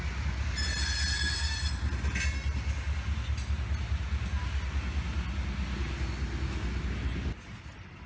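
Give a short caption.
Freight train passing close by.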